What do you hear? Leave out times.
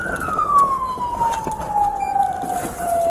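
Police siren on wail, heard from inside the patrol car during a pursuit.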